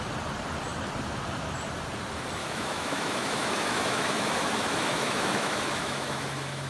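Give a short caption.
Small woodland stream running over rocks.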